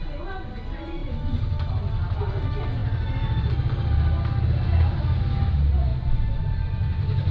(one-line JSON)
{"title": "Lanyu Airport, Taiwan - At the airport", "date": "2014-10-28 13:41:00", "description": "At the airport", "latitude": "22.03", "longitude": "121.54", "altitude": "13", "timezone": "Asia/Taipei"}